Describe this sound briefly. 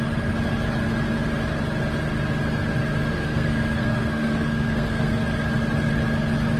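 1962 Hiller UH-12E helicopter in cruising flight, heard from inside the cockpit: its Lycoming VO-540 piston engine and rotor make a steady drone with a constant low hum.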